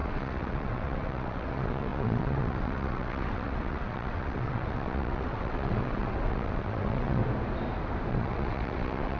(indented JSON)
{
  "title": "大同區重慶里, Taipei City - Standing beneath the freeway lanes",
  "date": "2014-02-16 16:10:00",
  "description": "Standing beneath the freeway lanes, Traffic Sound, MRT train noise, Sound from highway, Binaural recordings, Zoom H4n+ Soundman OKM II",
  "latitude": "25.08",
  "longitude": "121.52",
  "timezone": "Asia/Taipei"
}